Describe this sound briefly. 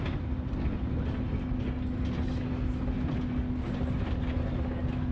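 City road traffic passing close by: cars, vans, trucks and a double-decker bus.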